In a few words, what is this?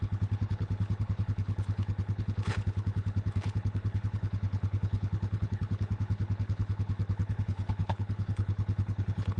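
ATV engine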